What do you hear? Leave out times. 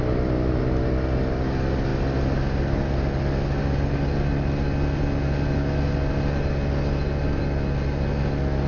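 TVS Ntorq 125 scooter's single-cylinder four-stroke engine at full throttle through an aftermarket Akrapovic exhaust with a dB killer fitted, accelerating hard.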